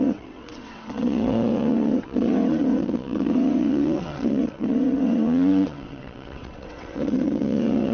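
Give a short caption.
Yamaha YZ250 two-stroke dirt bike engine on the move, revving up and dropping off again and again as the throttle is worked on and off, with short lulls between bursts.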